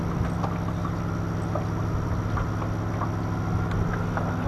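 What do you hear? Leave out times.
Wind buffeting the microphone.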